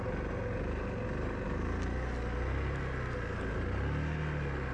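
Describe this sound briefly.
A small ATV engine running steadily under way.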